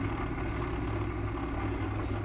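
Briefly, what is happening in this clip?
ATV engine running steadily while the quad travels along a gravel road.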